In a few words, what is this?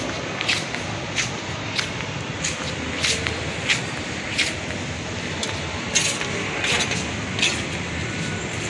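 footsteps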